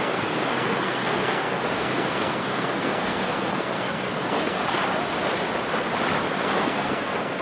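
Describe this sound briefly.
Rough inlet water washing and breaking, with wind buffeting the microphone. Under it runs the low, steady drone of passing boat engines.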